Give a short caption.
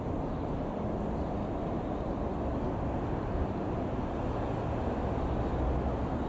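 Steady low drone of a Comco Ikarus C42 FB100 microlight's Rotax 912 flat-four engine and propeller, heard from the ground as the aircraft flies overhead.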